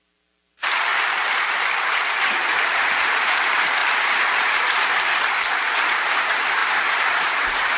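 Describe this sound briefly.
An audience applauding: a brief stretch of clapping cuts off abruptly.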